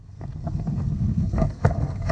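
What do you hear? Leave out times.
Canoe portage cart wheels rolling over a gravel and dirt trail, heard from a camera riding low on the cart: a steady rumble with many small crunching clicks of stones.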